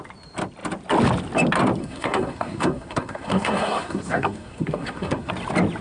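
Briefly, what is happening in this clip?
A rowboat being rowed.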